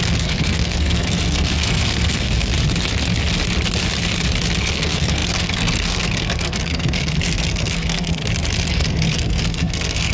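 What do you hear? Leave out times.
Car driving on a wet road, heard from inside the cabin: a steady low engine and road rumble with the hiss of tyres on wet pavement and rain on the car.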